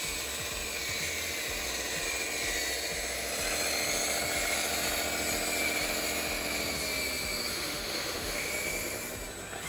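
Electric drive and hydraulic pump motors of a DXR2 1/14 scale RC dozer whining steadily as it pushes a load of dirt with its blade. The pitch sags and recovers near the end.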